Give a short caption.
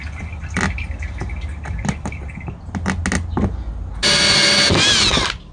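Return-flow water from the drip tower's pots falling through a hole into the plastic reservoir tub: a steady splashing that booms in the hollow tub and is a bit noisy.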